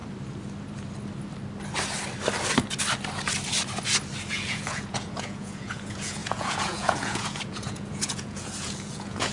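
Rustling with scattered light clicks and knocks, like things being handled, over a faint steady hum.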